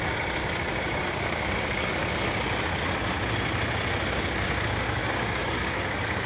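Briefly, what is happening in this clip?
Detroit Diesel Series 60 diesel engine of a 2005 Freightliner Columbia tractor idling steadily, heard close to the open engine bay while the truck builds air pressure.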